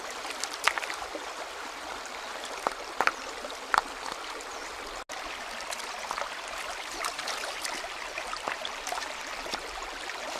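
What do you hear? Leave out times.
Shallow river running over rocks, with occasional sharp knocks and splashes as stones are set in the water by hand.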